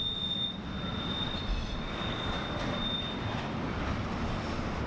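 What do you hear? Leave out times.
Norfolk Southern intermodal freight train rolling past steadily.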